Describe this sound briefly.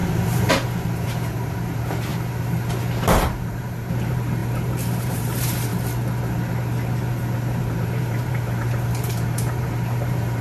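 Kitchen sounds: scattered sharp knocks and clinks of pots and dishes over a steady low hum.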